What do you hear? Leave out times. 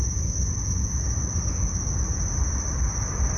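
Barred owls hooting in the distance: faint hoots come in a few spaced groups, with birds calling back and forth. A steady high-pitched drone runs underneath.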